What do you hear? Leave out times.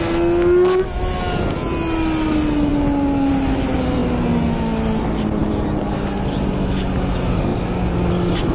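Dirt bike engine under way at road speed.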